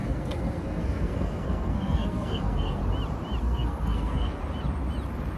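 Low rumble of wind on the microphone, with a bird calling a quick run of about a dozen short high notes, around three a second, through the middle.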